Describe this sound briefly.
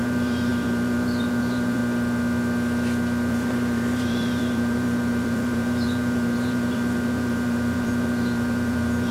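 Large Kenmore microwave oven running: a steady electrical hum with a strong low drone and several fainter steady higher tones.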